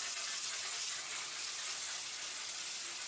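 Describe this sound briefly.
Straight-stream jet of water from a garden hose nozzle spraying into the fins of a central air conditioner's outdoor condenser coil, washing out caked dirt.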